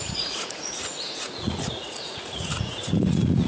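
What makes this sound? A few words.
knife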